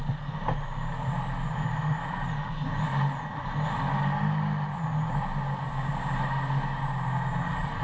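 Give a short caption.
Supercharged engine of a jet boat running hard through shallow water, its pitch wavering up and down with the throttle over a steady rush of water and wind. A faint high whine rises and falls with it.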